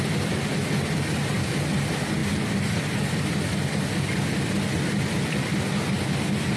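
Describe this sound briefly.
Flexo printing machine with inline roll die punching unit running at speed, printing paper cup fans from a roll: steady machine noise with a fast, even low pulse under a constant hiss.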